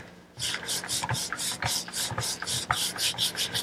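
Cloth scrubbing quickly back and forth over a steam iron's metal soleplate, faint, about five strokes a second, with a brief lull at the start. The cloth is working a baking soda and vinegar paste to lift melted felt off the plate.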